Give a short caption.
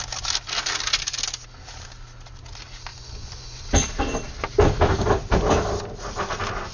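Paper pages of a handmade journal being turned and handled: rustling and flapping of heavy paper and cardstock in repeated bursts, with a few soft knocks.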